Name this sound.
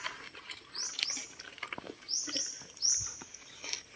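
animal chirping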